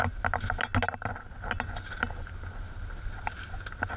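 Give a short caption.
Knocks and rattles from a Land Rover Discovery jolting along a rough dirt track, picked up by a GoPro mounted on the vehicle, over a steady faint hum.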